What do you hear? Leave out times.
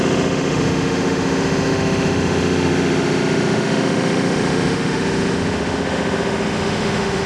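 1991 Onan 350DFCC diesel generator set running steadily, its engine holding one constant speed with no change in pitch.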